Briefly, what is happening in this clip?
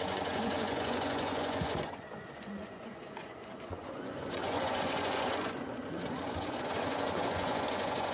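Bernina 335 sewing machine stitching along the edge of a fabric headband.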